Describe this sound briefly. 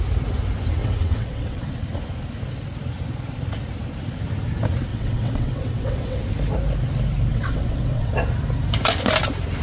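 Hand hoe chopping into dry, stony soil.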